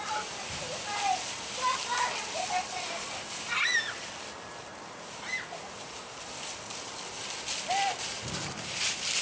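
Dry fallen leaves rustling and crunching as young children scoop them with plastic shovels and tramp through them. Short high calls and squeals from the children come over it, the loudest about three and a half seconds in.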